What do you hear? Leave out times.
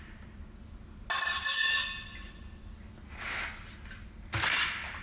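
Knocks and clinks of garment rack parts, metal tubes and a plastic caster base, being handled during assembly.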